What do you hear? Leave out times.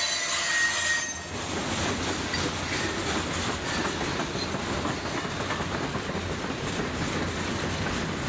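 Freight cars (boxcars, covered hoppers, a tank car) rolling past close by: a steady rumble and clatter of steel wheels over the rail.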